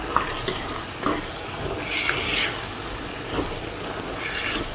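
Pork pieces frying in their own released juices in a clay pot, stirred with a wooden spoon: a faint sizzle with a few light knocks of the spoon. The hissing swells louder twice as the meat is turned, about two seconds in and near the end.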